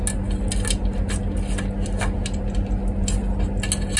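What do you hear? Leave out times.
A small dog eating from a plastic plate on a tile floor: scattered licking and chewing clicks, with a few louder knocks of the plate against the floor. A steady hum runs underneath.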